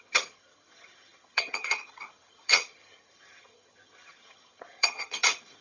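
A steel hand tool clinks and clanks against the cast-iron fittings of a South Bend 14-1/2" lathe as its parts are tightened. The sharp metallic clinks come in four short clusters.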